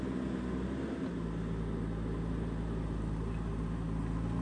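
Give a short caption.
JCB backhoe loader's diesel engine running steadily as the machine drives forward pushing soil with its front loader bucket, growing gradually louder as it comes closer.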